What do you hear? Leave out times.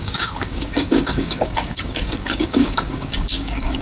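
Close-miked biting and chewing of slices of glazed pork belly: wet mouth sounds with many short, irregular clicks throughout.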